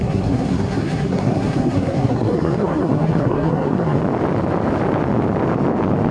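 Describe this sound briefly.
Loud wind noise buffeting a motorcycle rider's headset microphone while riding.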